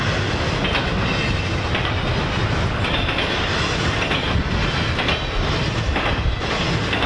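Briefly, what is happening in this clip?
Intermodal freight train cars (piggyback trailers and double-stack containers) rolling past at steady speed: a continuous rumble with the clickety-clack of wheels over the rail joints.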